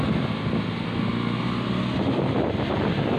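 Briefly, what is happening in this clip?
Wind rushing over the microphone on a moving motorcycle, with a steady low engine hum underneath.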